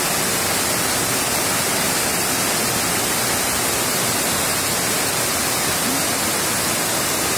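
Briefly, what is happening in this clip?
Torrential rain pouring down in a steady, dense hiss: a very heavy downpour, "as if from a bucket".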